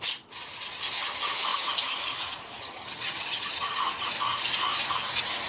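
Aerosol carburettor cleaner spraying onto a throttle body, cleaning its bore. The hiss starts with a short burst, then runs as a long continuous jet that eases off briefly about halfway before picking up again, and it stops abruptly at the end.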